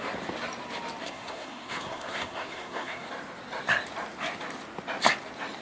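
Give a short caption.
Two dogs, a Boxer and a Boston Terrier, playing in deep snow: a dog whimpering and panting, among scattered sharp crunches of paws in snow.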